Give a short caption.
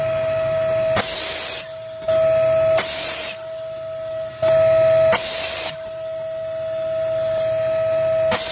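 Woodshop power saws over a steady high whine.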